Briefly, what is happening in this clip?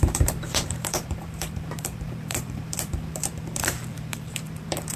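Teeth of a plastic comb stabbed again and again into a sheet of polystyrene foam board, stamping a rough plaster-like texture: irregular quick clicks and taps, sometimes in rapid runs.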